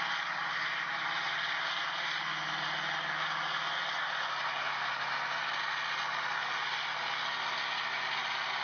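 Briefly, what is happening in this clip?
Massey Ferguson tractor's diesel engine running hard under full load while pulling a weight-transfer sled.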